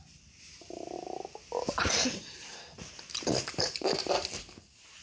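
A cat makes a short, pulsing, buzzing call about a second in, followed by several louder, sharp noises.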